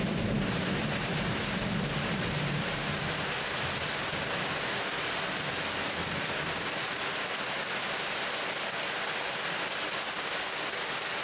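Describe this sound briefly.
Thunder rumbling over steady rain.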